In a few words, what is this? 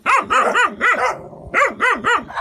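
dog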